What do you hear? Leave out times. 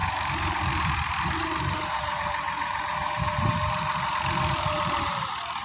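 A 260 tractor's diesel engine running under heavy load as it drags a fully loaded sand trolley out of mud.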